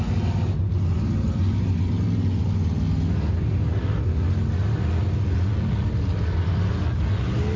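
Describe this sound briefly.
Demolition derby car's engine running loud and steady, heard from inside the gutted cabin.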